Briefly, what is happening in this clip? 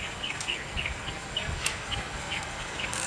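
Birds chirping.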